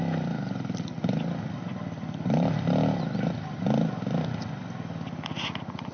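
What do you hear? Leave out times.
Motorcycle engine revving up and down again and again, with a couple of sharp clicks.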